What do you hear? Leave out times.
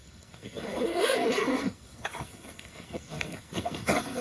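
Rustling and crinkling of camping gear as a backpack is unpacked and a tarp is pulled out and shaken, with scattered light clicks and knocks.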